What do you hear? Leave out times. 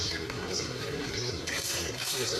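Many small birds chirping over the low, steady hum of a Nissan pickup truck's engine running as the truck creeps forward.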